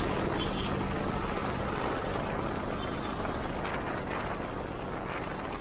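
Motorcycle riding noise at speed: steady wind and road rush with the engine running underneath. A short sharp knock right at the start.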